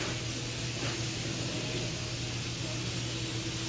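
Steady hiss with a low, even hum underneath: background noise of a store interior, with no distinct event.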